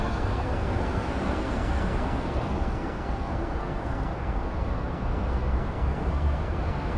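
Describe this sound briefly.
Steady road traffic noise from a busy city street: cars passing continuously, with a constant low rumble.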